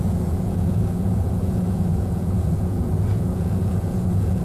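Steady low drone of the car ferry Akashia's engines under way at sea, with a faint steady hum above it.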